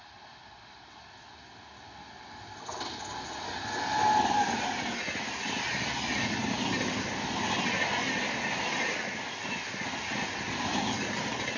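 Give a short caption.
Indian Railways express passenger coaches rushing past at speed, their wheels clattering rhythmically over the rail joints.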